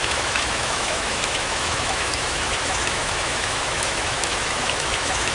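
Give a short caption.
Steady rain falling, with fine scattered drop taps through it.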